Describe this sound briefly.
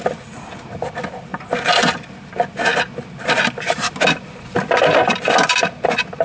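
Plastic parts and the sheathed Bowden tube being handled and pushed into place inside a Tiko 3D printer's enclosure.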